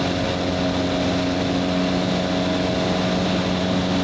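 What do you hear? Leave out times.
Cessna 177 Cardinal's piston engine and propeller heard from inside the cabin, running steadily.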